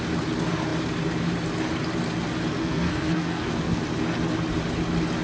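Steady machine hum with a constant low drone and an even rush of noise over it, like a large fan or blower running.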